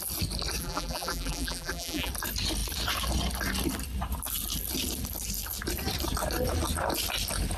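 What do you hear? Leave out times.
Close-miked wet chewing and lip-smacking: a person eating soft, saucy boneless chicken feet in soy sauce with rice.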